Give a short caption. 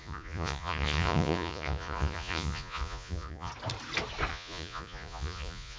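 Water lapping and slapping against a small boat's hull, with irregular knocks and handling noise from a fish being held down on the carpeted deck.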